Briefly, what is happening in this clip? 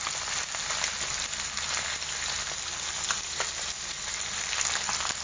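Spice-coated fish pieces frying in hot oil: a steady sizzle with scattered crackles and a few louder pops.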